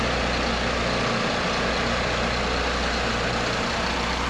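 A sportfishing boat's inboard diesel engine idling steadily, heard close up through the open engine-room hatch.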